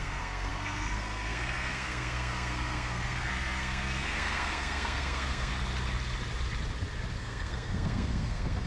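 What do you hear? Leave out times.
Pickup truck engine running steadily at low revs while towing a boat on its trailer up a ramp, with a steady hiss over it.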